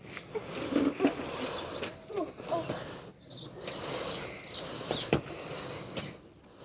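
Outdoor noise with rustling or wind on the microphone, faint distant children's voices and a few short high chirps, and one sharp click about five and a half seconds in.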